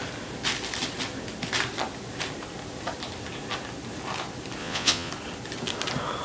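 Scattered light clicks and taps of six-week-old kittens' claws and paws on a tile floor as they scamper and wrestle, the sharpest click a little under three-quarters of the way through.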